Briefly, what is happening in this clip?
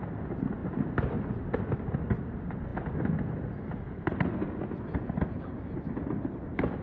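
Fireworks display going off: a continuous dense rumble of bursts with irregular sharp bangs throughout, several close together at times.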